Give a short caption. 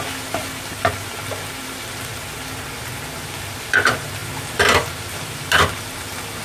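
Minced meat frying with a light sizzle in a frying pan while a wooden spatula stirs it, with scrapes and short sharp knocks against the pan.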